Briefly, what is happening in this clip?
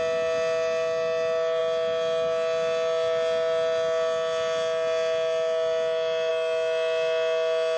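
Federal Signal Model 7T outdoor warning siren sounding the Alert signal: one loud, steady, unwavering tone made of two pitches sounding together, with no rise or fall.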